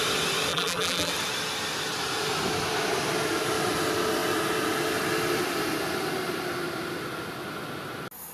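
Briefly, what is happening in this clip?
South Western Railway Class 450 Desiro electric multiple unit running along the platform.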